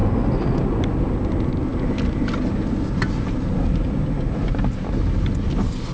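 Steady road and engine noise of a car driving, heard inside its cabin, with a few faint scattered clicks.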